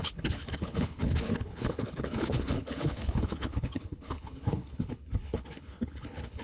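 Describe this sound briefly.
Cardboard shipping carton being handled and torn open along its adhesive tear strip, with scattered taps and scraping.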